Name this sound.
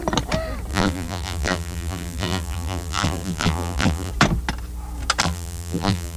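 wood chopping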